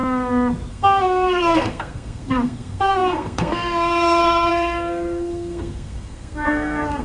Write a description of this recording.
cricket outside, exercising creaking with wooden doors inside